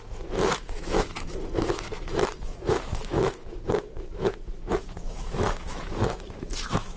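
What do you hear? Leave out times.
Close-miked crunchy chewing: a mouthful of green, powder-coated chunks crunched between the teeth.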